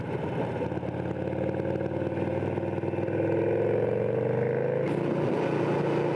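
Harley-Davidson Sportster's V-twin engine accelerating up through the gears, heard from the rider's helmet with wind rush. The engine note climbs, drops sharply at an upshift about two-thirds of the way through, then climbs again.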